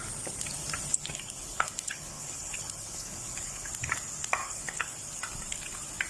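Batter-coated cauliflower florets deep-frying in oil over medium heat: a faint steady sizzle with scattered small pops and crackles, a few a second.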